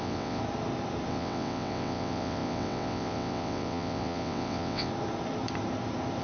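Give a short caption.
Steady low room noise.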